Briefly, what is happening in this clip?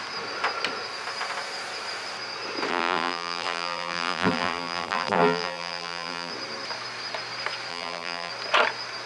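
A steady high-pitched insect chorus, such as crickets, with scattered clicks and knocks from equipment being handled on a beehive.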